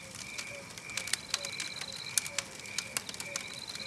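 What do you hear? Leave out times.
Wood fire crackling with frequent sharp pops, over a night-time chorus of animal calls.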